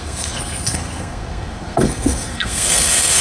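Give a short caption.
Clicks and low thumps of things being handled.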